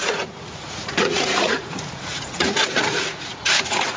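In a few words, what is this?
shovel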